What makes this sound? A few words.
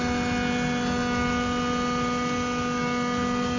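hand vacuum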